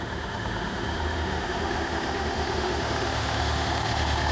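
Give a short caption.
Kubota KX080-4 excavator's four-cylinder diesel engine idling steadily, louder while heard close up at the open engine compartment.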